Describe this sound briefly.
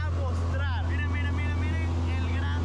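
Loud, steady drone of a Cessna 172 Skyhawk's piston engine and propeller, heard inside the cabin in flight.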